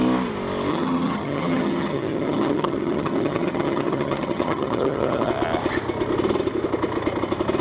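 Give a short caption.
GasGas enduro dirt bike engine being ridden hard on a trail, its pitch climbing and dropping in quick repeated swells as the throttle is opened and closed.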